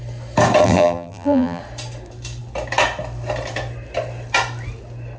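Hard objects clicking and clinking: a quick cluster of sharp knocks about half a second in, then single clicks every half second or so, over a steady low hum.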